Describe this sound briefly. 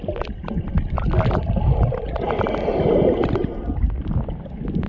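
Underwater water noise picked up by a submerged camera while snorkeling.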